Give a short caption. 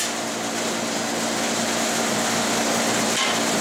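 Hitachi CB75F resaw bandsaw, fitted with a new motor, ripping a thick board of wenge, over the steady noise of a dust collector. The cutting sound comes in three surges as the board is pushed through.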